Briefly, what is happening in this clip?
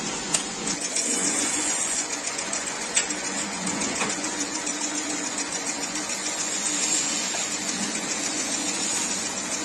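A small plastic extrusion blow-moulding machine running with a steady hum and hiss, with a few faint clicks.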